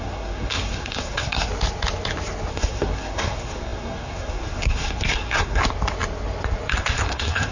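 Glass nail-polish bottles and their brush caps handled close to the microphone: quick clicks and taps of the cap and brush against the glass, in three clusters, with one heavier knock a little past halfway.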